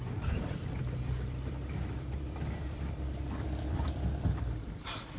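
Tow vehicle's engine running steadily as the car and boat trailer move, heard from the boat on the trailer; the hum falls away about five seconds in, and two short knocks follow near the end.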